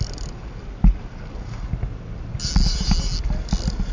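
A hooked king mackerel thrashing at the surface beside the boat, splashing in short bursts: one right at the start and a longer one about two and a half seconds in. Low wind buffeting and a sharp knock about a second in sit under it.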